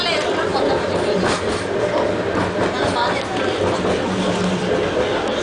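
Bombardier Innovia Metro Mark 1 people-mover car running along its elevated guideway, heard from inside the car as a steady rumble with a faint hum. Passengers' voices are heard over it now and then.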